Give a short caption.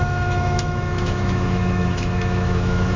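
Fishing boat's winch machinery running: a steady low throb with several whining tones that shift slightly in pitch, and a few faint clicks.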